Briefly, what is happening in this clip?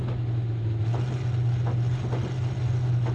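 Demolition derby car's engine with open exhaust stacks, heard from inside the gutted cabin, running at low revs as the car drives slowly.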